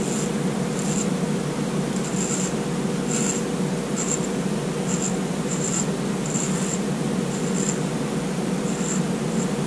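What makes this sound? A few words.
straight razor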